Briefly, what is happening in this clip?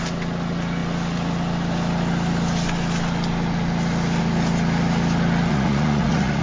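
Portable gas generator running at a steady speed.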